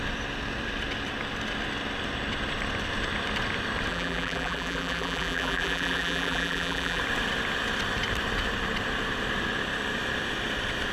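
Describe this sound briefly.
Onboard sound of a Honda scooter cruising at a steady speed: an even engine drone mixed with road and wind noise.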